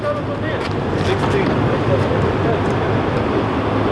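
Steady outdoor background noise: a low, even hum under a noisy rush, with no distinct events.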